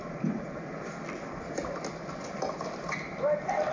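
Scattered light clicks and taps of tennis string and a stringing-machine clamp being handled while a knot is tied off.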